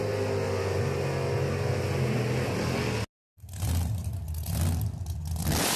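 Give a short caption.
Drag racing car engines at full throttle going down the strip, the engine note shifting in pitch.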